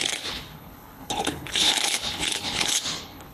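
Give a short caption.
Cordless impact driver running in several short bursts, spinning and hammering in the fasteners that hold a rear brake backing plate to the knuckle. Sharp clicks of metal parts being handled come between the bursts.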